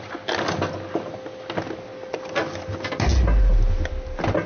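Clicks and knocks of metal being handled, then about three-quarters of the way in a loud low electrical buzz lasting about a second and fading: a short circuit throwing a very big spark as a power drill is plugged in, knocking out the workshop lights.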